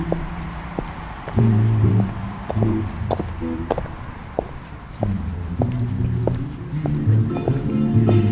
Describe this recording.
jezt Kunst im Marzili 2011, Soundcheck und Sonnenbädeler und Vernissagler.innen in der Nachsaison. Der Nebel schwebt, die Sonne strahlt, der Rundgang kann beginnen.